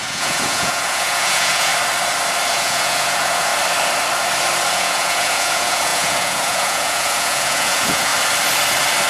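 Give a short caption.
Claas Lexion 7500 combine harvester running at work in barley, unloading grain into a trailer drawn alongside by a John Deere tractor, engines and threshing machinery going steadily.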